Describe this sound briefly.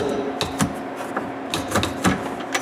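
Wooden spacer blocks handled and Irwin Quick-Grip bar clamps squeezed tight against a cabinet: a scattered run of clicks and knocks over a steady low hum.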